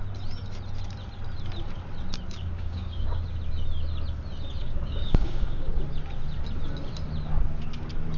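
Birds chirping over and over in short high calls, above a loud, low, steady rumble. A couple of sharp clicks stand out, one at the start and one a little past halfway.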